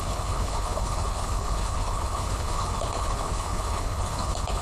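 Computer mouse clicks, two quick pairs: a double click about three seconds in and another pair near the end, over a low steady hum.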